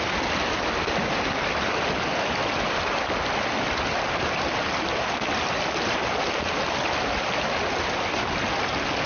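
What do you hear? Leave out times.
Shallow creek rushing steadily over a gravel and rock bed, with a few brief faint knocks.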